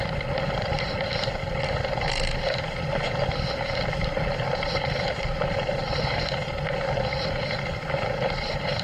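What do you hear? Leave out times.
Mountain bike rolling over a gravel track, heard from a camera mounted on the bike: a steady rumble and rattle of tyres on loose gravel.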